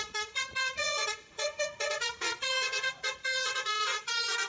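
Vehicle horns honking in quick succession, several short honks a second at changing pitches, run together like a tune.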